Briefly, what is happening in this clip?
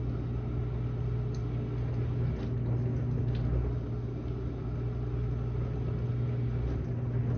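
Steady low hum of a running household appliance with a watery rushing noise over it, and a few faint clicks.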